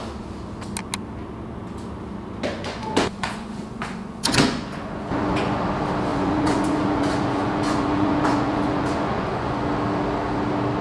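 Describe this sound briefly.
A few sharp clicks and light knocks of things being handled.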